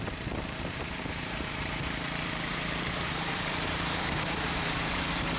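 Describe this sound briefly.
Steady engine drone with wind and road noise at highway speed.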